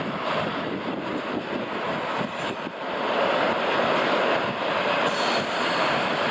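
Electric-hauled container freight train passing close by: a steady rush and rumble of wheels on the rails that gets louder about two and a half seconds in as the container wagons roll past.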